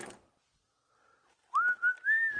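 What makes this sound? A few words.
whistling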